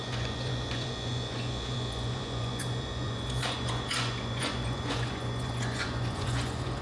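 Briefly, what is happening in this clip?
Close-up eating sounds: soft chewing with a few sharp clicks and crunches.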